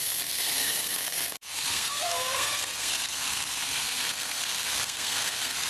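Chopped spinach sizzling loudly in hot oil in a frying pan as it is tipped in and stirred with a wooden spoon; the hiss breaks off for a moment about one and a half seconds in.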